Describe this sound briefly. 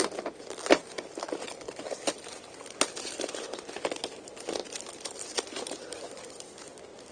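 Plastic shrink-wrap being torn and crinkled off a VHS tape case.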